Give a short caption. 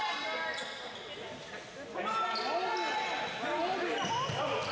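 Basketball game sounds in a gym: sneakers squeaking on the hardwood court, the ball bouncing, and players' voices echoing.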